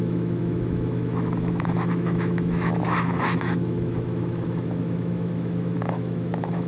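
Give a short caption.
Husky eating a whole raw chicken: scattered crunches and tearing of bones and feathers.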